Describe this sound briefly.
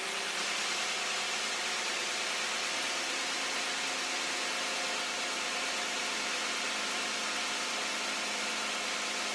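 Toyota 2GR-FE 3.5-litre V6 with 152,000 miles, in a 2010 Camry, idling steadily shortly after a cold start.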